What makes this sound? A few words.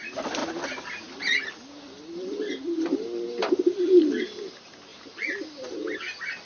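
pigeon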